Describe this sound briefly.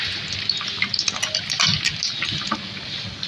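Egg-coated sandwich shallow-frying in hot oil in a pan.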